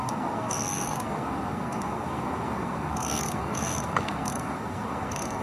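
Small ice-fishing spinning reel clicking in three short spells as a fish is reeled up through the hole, over a steady background hiss.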